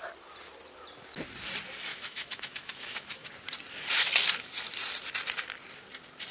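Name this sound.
sand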